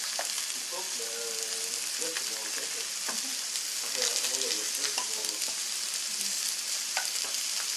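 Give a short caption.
Beef rib steak and sliced zucchini, eggplant and mushrooms sizzling steadily on an electric contact grill, a continuous frying hiss dotted with small crackles.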